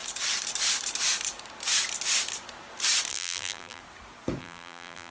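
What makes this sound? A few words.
spray bottle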